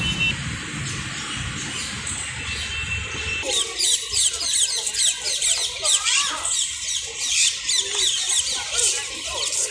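A steady low rumble for about four seconds, then an abrupt change to a dense chorus of many birds chirping and squawking, with rapid high calls overlapping throughout.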